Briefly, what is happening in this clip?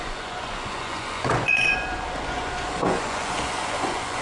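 A handful of separate sharp knocks over a steady low hiss.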